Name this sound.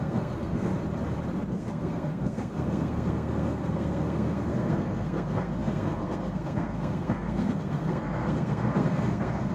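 bus engine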